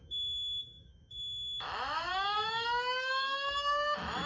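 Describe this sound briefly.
Fire alarm system in alarm after its pull station was pulled. Three short high beeps sound.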